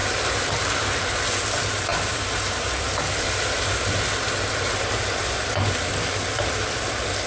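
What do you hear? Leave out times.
Diced chicken and garlic sizzling in oil and the chicken's own released juices in a wide non-stick pan, stirred with a wooden spoon that knocks against the pan at irregular intervals.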